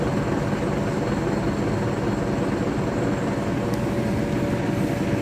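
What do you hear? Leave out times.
Steady hum and rumble of a Merseyrail electric train standing at a station platform, with a steady tone held throughout.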